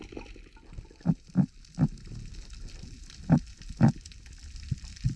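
Underwater audio through a camera housing: a steady hiss with a series of short, low grunt-like knocks at irregular intervals, about one or two a second.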